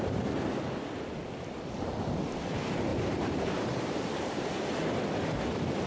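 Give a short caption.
Steady rushing noise, like wind on a microphone or surf, swelling and fading slowly.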